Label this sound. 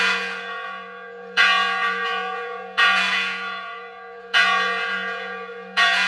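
church bell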